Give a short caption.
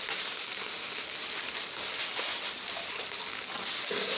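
Catfish grilling on a wire rack over a charcoal clay stove, sizzling and crackling with many sharp pops as fat drips onto the hot coals.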